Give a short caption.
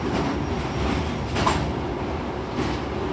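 Interior running noise of a Hankyu commuter train at speed: a steady low rumble of wheels on rail, with irregular sharp clacks as the wheels pass rail joints.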